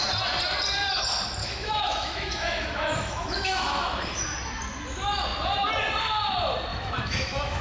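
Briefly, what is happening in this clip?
Basketball game sounds in a gym, echoing in the large hall: a ball bouncing on the hardwood court, short high sneaker squeaks and players and spectators talking.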